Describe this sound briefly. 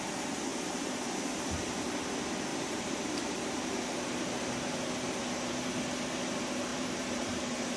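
Hyundai Kia SKT-250MS CNC turning center running, its main spindle chuck spinning with a steady machine hum and whir.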